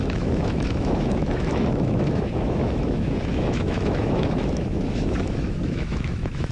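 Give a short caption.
Wind buffeting the microphone of a camera riding on a moving mountain bike, with sharp clattering knocks from the bike over rough trail.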